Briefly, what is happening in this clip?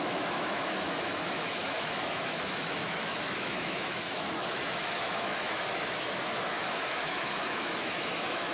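AV-8B Harrier's Pegasus turbofan running at high power in a hover as the jet lets down for a vertical landing: a loud, steady jet roar that holds even throughout.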